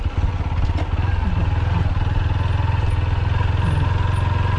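Motorcycle engine running steadily at low speed as the bike rolls slowly along a dirt trail at about 15 to 20 km/h.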